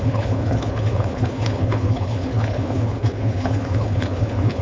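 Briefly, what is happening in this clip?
Thick tomato meat sauce simmering in a frying pan, with scattered small pops and clicks as bubbles burst at the surface, over a steady low hum.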